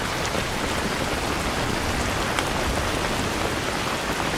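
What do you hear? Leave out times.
Steady heavy rain falling, a dense even hiss of drops on a surface.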